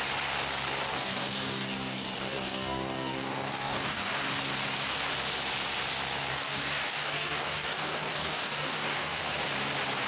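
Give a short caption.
Motorcycle engine running hard, its pitch climbing and dropping several times as it accelerates, shifts gear and slows for corners, under a steady rush of wind over the microphone.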